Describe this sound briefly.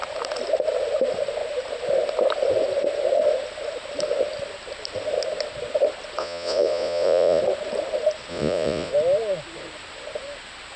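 Muffled underwater sound of a swimming pool picked up by a submerged camera: water sloshing and bubbling against the camera with a wobbling, gurgling tone and scattered clicks as swimmers move around it.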